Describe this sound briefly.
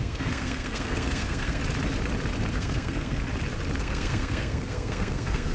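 Wind buffeting a POV camera's microphone on a fast downhill mountain-bike descent, over the rumble of tyres on a wet, rough trail. Frequent knocks and rattles come from the bike as it takes the bumps.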